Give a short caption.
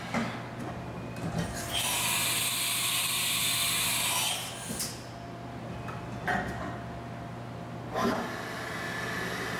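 Haas VF-5 vertical machining center going through an automatic tool change over a steady low machine hum. The umbrella tool carousel moves and indexes with several separate clunks.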